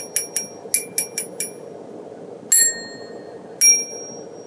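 Metal cocktail jigger clinking and ringing as it is handled: a run of light quick taps, then two louder single clinks near the middle and later on, each leaving a brief high ring.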